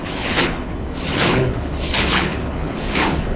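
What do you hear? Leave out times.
Marker pen writing.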